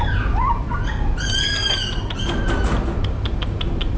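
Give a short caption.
Toy poodles whining.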